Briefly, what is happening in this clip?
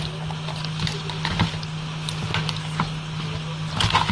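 Pieces of marinated fish being handled and set down on a metal baking tray: scattered short taps and soft wet knocks, a few louder ones, over a steady low hum.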